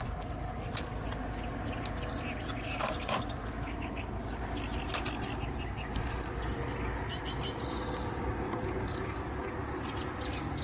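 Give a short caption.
Outdoor dawn ambience: a steady high-pitched insect drone over a low rumble, broken by a few sharp clicks.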